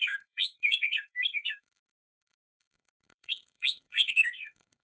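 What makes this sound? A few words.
bird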